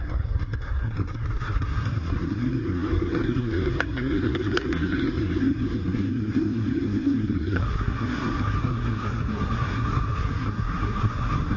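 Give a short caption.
Motorcycle cruising at highway speed: heavy wind rumble on the camera microphone over the steady drone of the engine.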